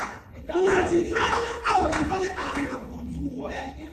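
Hand claps, several irregular claps in the first three seconds, heard over a man's voice.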